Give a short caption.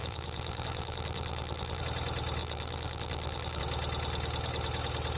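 2023 Ural sidecar motorcycle's air-cooled boxer twin idling steadily as it warms up after a cold start.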